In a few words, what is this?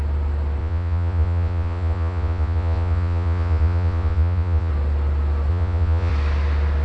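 crossing bell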